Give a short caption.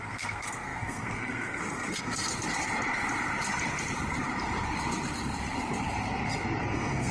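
Street traffic.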